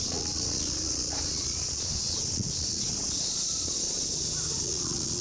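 A steady high-pitched drone of cicadas in the trees, with crows cawing now and then. A short sharp knock sounds a little before halfway.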